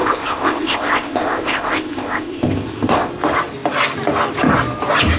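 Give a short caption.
A wooden spatula stirring and slapping thick moong dal halwa in a non-stick pan: irregular scraping and knocking against the pan, with several sharper knocks.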